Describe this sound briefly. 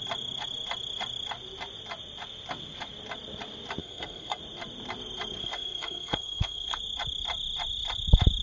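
An insect-like chorus: a steady high-pitched chirring with a fast, even pulse.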